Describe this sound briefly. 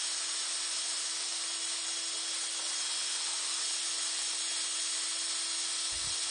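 Cordless drill at slow speed turning a Hario Skerton Pro ceramic burr coffee grinder, grinding beans.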